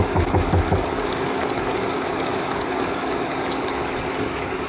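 About six quick light knocks in the first second, a utensil against a stainless steel pan, then the steady hum of an induction cooktop running under a pan of reducing sauce.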